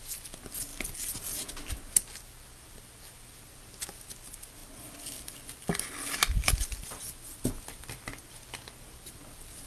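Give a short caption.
Trading cards being handled and sorted: scattered light clicks, slides and short rustles of card stock and plastic card holders, with a few brief crinkles.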